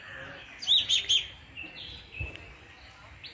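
Birds chirping: a quick run of three short chirps about a second in and another chirp near the end. A soft low thump comes about halfway.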